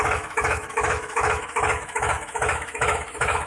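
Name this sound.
tractor engine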